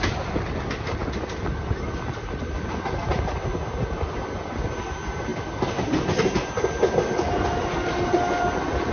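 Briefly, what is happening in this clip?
Express train running, heard from the open doorway of a passenger coach: a steady rumble with the wheels clattering over rail joints, clickety-clack.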